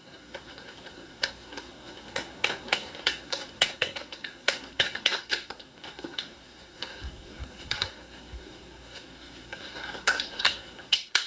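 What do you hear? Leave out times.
Irregular metallic clicks and taps, in clusters, from hands and tools working on the metal parts of a small portable generator engine being reassembled.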